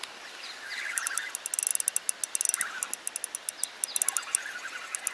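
Fishing reel clicking in several quick runs of rapid ticks as line is wound in.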